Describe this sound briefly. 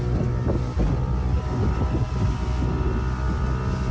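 A 1960s motorboat's engine running at a steady speed under way, with wind noise on the microphone and irregular short thumps.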